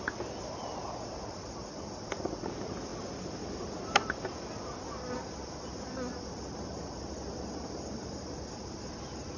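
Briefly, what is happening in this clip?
A steady, high-pitched chorus of forest insects trilling without a break.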